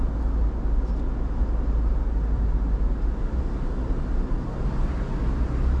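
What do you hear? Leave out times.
A car driving on a road: a steady low rumble of engine and road noise.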